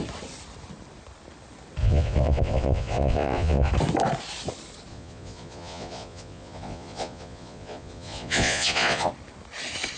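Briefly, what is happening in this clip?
Pages of a large photography book being turned by hand: paper rustling and swishing.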